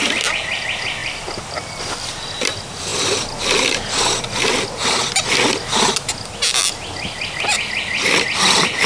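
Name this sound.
bow drill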